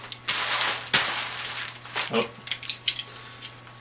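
Bubble wrap and packing tape crinkling and rustling as hands work at a wrapped package, in two loud bursts within the first two seconds, then softer crackles.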